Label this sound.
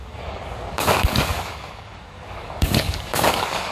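fireworks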